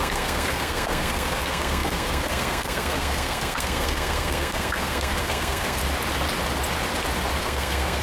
富陽自然生態公園, 大安區, Taipei City - Rain and Thunder
Thunder, in the park, Rainy Day, Abandoned military trenches
Zoom H2N MS+XY
Da’an District, Taipei City, Taiwan, 4 July